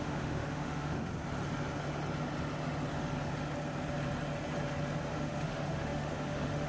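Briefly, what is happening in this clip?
Deutz-Fahr Agrolux 80 tractor engine running steadily under load while driving a rotavator through banana-field trash and soil.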